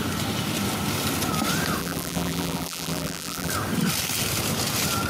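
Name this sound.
animal calls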